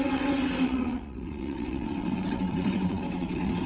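Nitromethane-burning Top Fuel drag motorcycle engine running through a tyre burnout. The sound drops away about a second in, then settles to a steady lower tone.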